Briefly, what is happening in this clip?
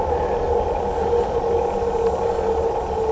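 Riding noise from a bicycle on a paved road, recorded on a GoPro.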